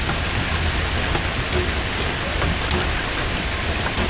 Berlin Bürknerstr., backyard window - spring rain
nice spring rain in the backyard, drops on the garbage bins
(Sony PCM D50)
Berlin, Germany